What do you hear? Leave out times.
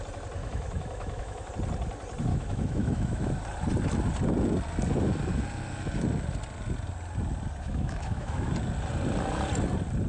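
Engine of an off-road vehicle running as it drives across rough grassy ground.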